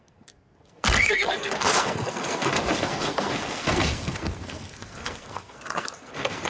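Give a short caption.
A horse whinnying in distress, mixed with the crashing and splintering of a wooden cart.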